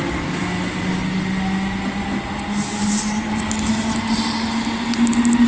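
Class 320 electric multiple unit accelerating away from the platform, its traction motor whine rising slowly and steadily in pitch over the rumble of the wheels, with a few light clicks in the second half.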